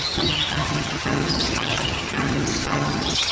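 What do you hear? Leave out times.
Small songbirds chirping and calling repeatedly.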